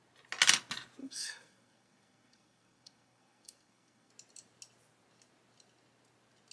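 Hands handling and fitting small plastic model-kit engine parts: two louder handling noises in the first two seconds, then a scatter of light clicks of metal tweezers and plastic pieces against each other.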